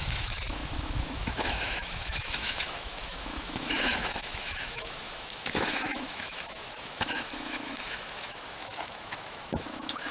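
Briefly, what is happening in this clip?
Dry dirt and ash being scraped and brushed by hand off a pit where a fish wrapped in birch bark has cooked underground.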